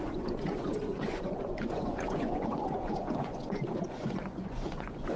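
Feral Namib desert horses at a waterhole: irregular hoof knocks with splashing and stirring of water, and a short loud rush of noise near the end.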